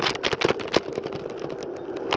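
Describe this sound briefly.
Lime electric scooter in motion: a continuous rattle and clatter as it runs over the street, with a steady faint motor whine underneath.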